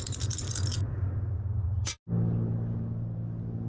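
Eight two-sided plastic counters dropped onto a glass tabletop, clattering for about a second, then one more click about two seconds in. A steady low rumble runs underneath.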